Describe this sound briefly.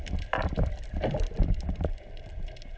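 Muffled underwater sound picked up by a camera in a waterproof housing while snorkelling: a low rumble of water with bubbling and many small clicks and knocks.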